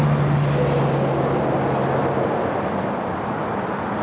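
Motor vehicle sound: a steady low engine hum that stops about two seconds in, over a steady rushing road noise.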